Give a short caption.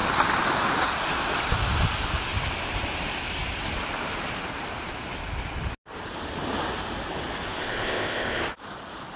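Sea surf washing and breaking, rising and falling in slow surges.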